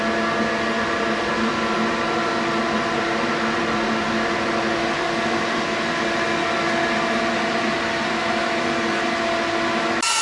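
Workshop extractor fan running with its rear filter removed: a steady hum made of several tones over a rushing noise, starting abruptly. About ten seconds in, the sound changes suddenly to a brighter, hissier noise.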